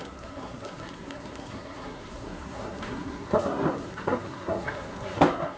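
Shoes being handled at a hallway shoe rack: a few short knocks and scuffs in the second half, the loudest about five and a half seconds in, over a steady low hiss.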